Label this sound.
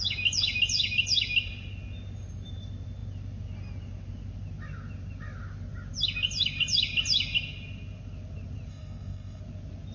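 songbird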